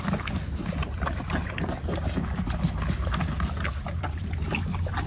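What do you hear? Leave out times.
Horses eating sweet feed from a concrete trough: a busy, irregular crunching and munching of grain, many short crisp clicks from chewing and from muzzles working in the feed, over a steady low rumble.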